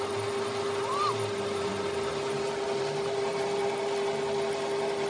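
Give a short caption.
Metal lathe running, its motor and gearing humming steadily with a high whine as a steel excavator bucket pin turns under the cutting tool.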